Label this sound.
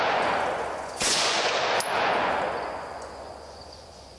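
rifle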